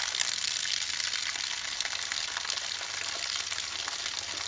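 Water spraying steadily from a garden hose pistol-grip nozzle and splashing onto muddy ground, with a low steady hum beneath.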